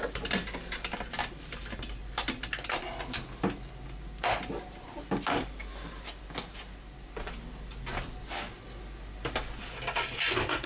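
Irregular light clicks and clatter from hands handling plug, cables and tools, with two sharper clicks around the middle and a quick run of clicks near the end.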